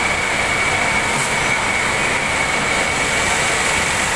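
Steady drone of belt conveyors and packing-hall machinery running, carrying 50 kg sugar bags, with a steady high whine over it.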